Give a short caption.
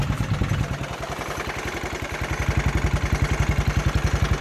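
Kinroad XT250GK buggy's 250cc engine idling with a steady, even firing beat.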